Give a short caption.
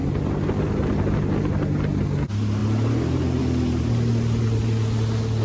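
Jet ski engine running at speed, a steady drone with rushing water and wind on the microphone; the engine note dips and shifts pitch briefly a few times as the throttle changes.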